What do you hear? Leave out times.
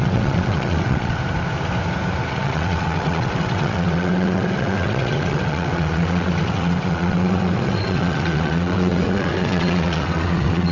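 A column of Japan Ground Self-Defense Force tanks with their diesel engines running, a steady heavy low rumble.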